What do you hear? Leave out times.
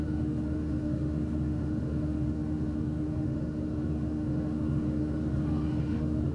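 Steady cabin drone of a Boeing 737-700's CFM56 turbofan engines, a loud even hum with a constant tone that neither rises nor falls.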